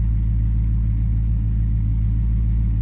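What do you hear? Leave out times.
Dodge Challenger Scat Pack's 392 HEMI 6.4-litre V8 idling steadily on its factory exhaust, a low, even rumble.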